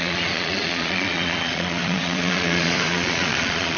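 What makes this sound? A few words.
engine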